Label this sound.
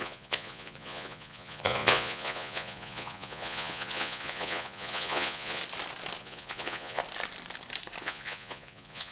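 bouquet wrapping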